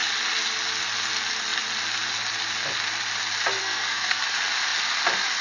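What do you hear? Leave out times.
Kangkong (water spinach) frying in oil in a nonstick frying pan and being turned with a wooden spoon: a steady sizzle.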